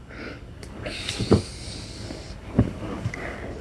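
A child's breathy hissing, with two sharp knocks about a second and a half and nearly three seconds in.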